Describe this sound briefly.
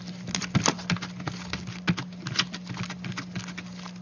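Thick, fluffy slime kneaded and squeezed by hand, giving irregular crackling clicks and pops as the air pockets in it burst, over a steady low hum.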